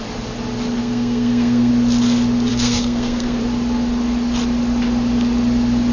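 Steady low electrical hum, one even tone with a weaker one an octave below, with two brief soft rustles about two and three seconds in.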